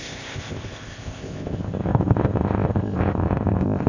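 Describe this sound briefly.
Wind buffeting the phone's microphone in a loud, fluttering low rumble.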